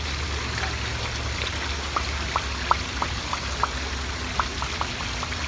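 Steady rush of water from a small waterfall on a rain-swollen creek, with a quick run of about a dozen small water plinks and drips in the middle.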